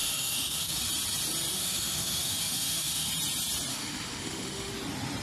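Heavy rain on a flooded road with traffic moving through the water: a loud, steady hiss over a low rumble of vehicles. The high hiss drops off suddenly about four seconds in.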